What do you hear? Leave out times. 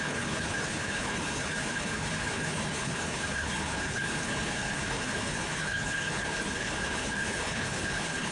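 Automatic metal-cutting band saw running, its blade cutting through a solid steel round bar under coolant.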